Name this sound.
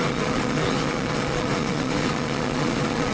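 computer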